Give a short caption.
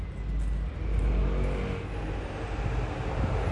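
A motor vehicle passing on the road.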